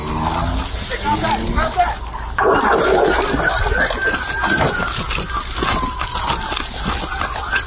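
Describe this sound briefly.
Police body-camera audio of a chase.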